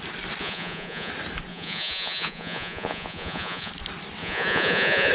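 Spinning reel handled on the rod, giving light mechanical clicks and a short whir about two seconds in.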